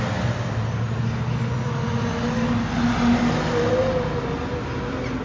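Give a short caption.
Articulated lorry with a curtain-sided trailer driving past, its engine running with road noise.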